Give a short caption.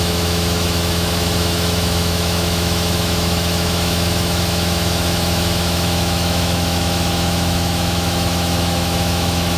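Cessna's piston engine and propeller droning steadily in cruise flight, heard from inside the cabin.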